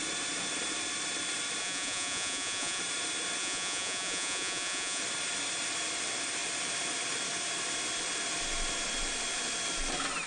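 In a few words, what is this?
drill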